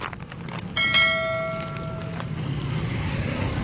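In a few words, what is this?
chime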